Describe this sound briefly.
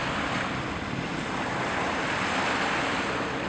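Waves washing on the shore and wind on the microphone, over the steady hum of a CH-149 Cormorant search-and-rescue helicopter hovering out over the water.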